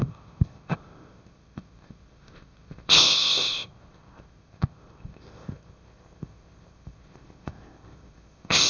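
Two short, loud breathy bursts from a person, about five seconds apart, among faint scattered clicks and taps.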